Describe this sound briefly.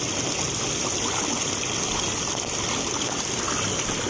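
Shallow mountain stream running over stones: a faint, steady rush of water.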